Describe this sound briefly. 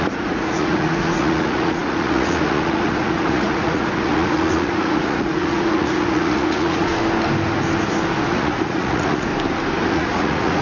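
A steady, loud hum with one constant tone over a broad rushing noise, mechanical in kind, throughout. Faint short squeaks of a marker pen writing on a whiteboard come through it now and then.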